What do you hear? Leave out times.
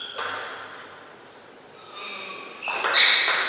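Table tennis ball clicking off paddles and table.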